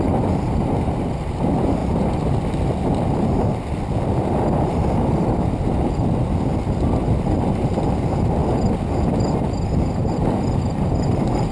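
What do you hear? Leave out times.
Wind buffeting a bicycle-mounted microphone while riding, with bicycle tyres rolling on a gravel trail, a steady rushing noise.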